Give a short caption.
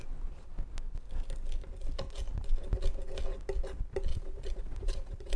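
Knife chopping garlic on a wooden cutting board: quick, irregular taps of the blade against the wood.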